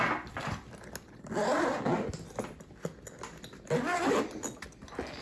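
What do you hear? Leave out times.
Zipper on the back compartment of a Veto Pro Pac Tech Pac tool backpack being pulled open in several strokes, with knocks and rustling as the nylon bag is handled.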